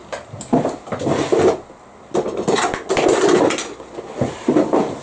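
Paper and scissors being handled on a worktable: irregular rustling and knocking, with a sharp tap just under a second in.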